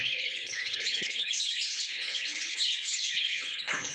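A flock of budgerigars chattering and chirping continuously in the aviary, with a sharp click just before the end.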